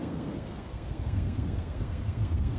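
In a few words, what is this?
thunderstorm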